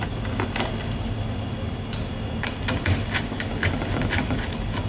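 A small screwdriver clicking and scraping on the cover screws of a Conner hard drive as they are backed out, with the loose screws clicking down on the bench: a run of irregular light clicks.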